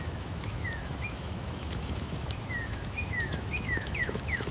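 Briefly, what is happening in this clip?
A bird singing faintly.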